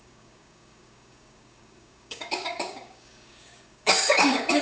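A person coughing: a few coughs about two and a half seconds in, then a louder run of several coughs near the end.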